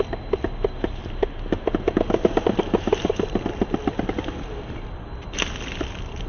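RC rock crawler's drivetrain and tyres clattering under load as it climbs a boulder: a fast run of clicks, about ten a second, loudest midway, then a single sharp knock near the end.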